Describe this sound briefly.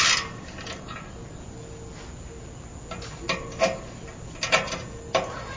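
Hand ratchet wrench working a bolt on a steel bumper light-mount bracket: a series of separate ratcheting clicks and strokes at uneven intervals.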